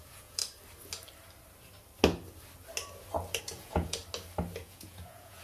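Rolling pin and hands working a ball of dough on a round wooden rolling board: scattered light knocks and taps, the sharpest about one and a half seconds in, then several more in quick succession.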